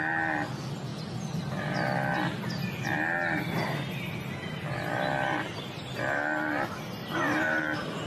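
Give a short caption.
Greek water buffaloes calling.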